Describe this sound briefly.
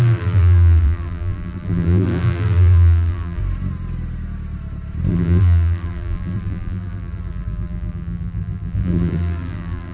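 Turbocharged Audi TT engine heard at the exhaust tip through the exhaust with its muffler still fitted.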